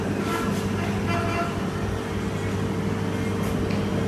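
Steady low electrical hum of an aquarium pump running, with a light even hiss over it.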